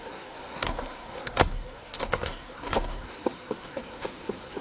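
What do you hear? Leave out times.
Clicks and knocks of a watermelon being cut open and handled.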